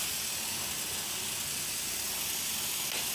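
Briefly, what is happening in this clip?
Tap water running steadily into a sink while lash tools and a brush are rinsed under the stream.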